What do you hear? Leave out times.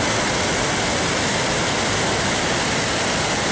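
Water pouring through the open crest gates of a dam spillway during a heavy flood release: a steady, unbroken rush.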